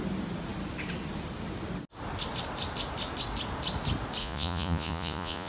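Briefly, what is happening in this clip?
Forest insects calling.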